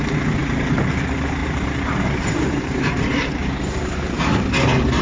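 Heavy truck's diesel engine running at low speed as it creeps a long low-loader trailer through a tight turn, a steady low drone that grows louder near the end with some crackling noise.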